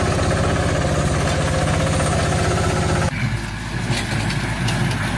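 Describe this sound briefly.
Mini tractor engine running steadily under load while pulling a two-bottom plough, with a fast, even pulse in its note.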